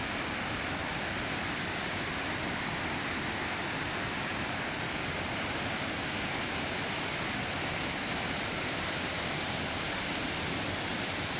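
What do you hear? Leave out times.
Rushing river water pouring through a narrow marble gorge: a steady, loud wash of falling white water.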